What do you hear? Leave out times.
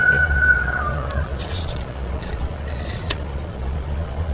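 A rooster crowing.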